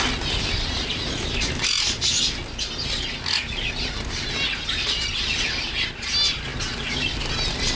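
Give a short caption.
Budgerigars chattering and squawking in a cage over a steady hum. After an abrupt cut, a flock of white zebra finches chirps continuously.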